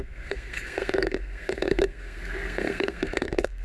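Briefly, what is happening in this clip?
A dashboard camera chattering and tapping against a Jeep's front windshield as it jolts over rough ground, over the low rumble of the Jeep driving.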